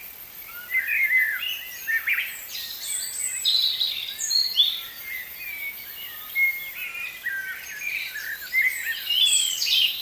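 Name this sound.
birds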